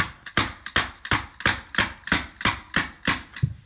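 A screwdriver rapidly beating on a small cardboard toy box with a plastic window: eleven sharp knocks at about three a second, stopping just before the end.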